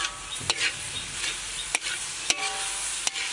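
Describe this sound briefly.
Beef sizzling steadily in a hot metal wok as dried mushrooms are stirred in, with a utensil scraping and clinking against the pan; a few of the knocks ring briefly.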